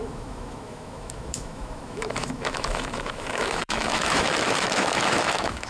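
Garden compost being tipped out and spread over cardboard on a vegetable bed: quiet at first, then a dense rustling and scraping that starts about two seconds in and gets louder about four seconds in.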